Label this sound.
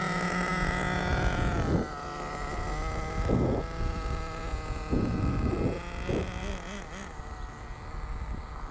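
nitro engine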